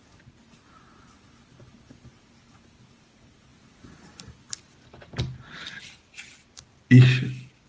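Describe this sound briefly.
Pencil writing on paper: faint scratching strokes with a few small clicks.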